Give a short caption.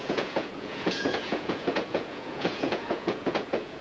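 Freight wagons of an iron ore train rolling past, wheels clicking steadily over the rail joints in a continuous clickety-clack. Short higher metallic squeals from the wheels come through now and then.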